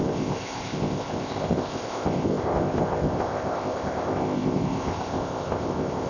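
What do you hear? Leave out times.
Aircraft engines at close range.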